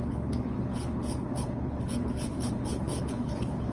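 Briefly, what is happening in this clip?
Graphite pencil scratching on sketchbook paper in short, intermittent drawing strokes, over a steady low hum.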